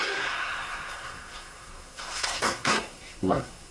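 A few light plastic clicks and knocks, clustered about two to three and a half seconds in, as a toy quadcopter's small plastic camera module and body are handled.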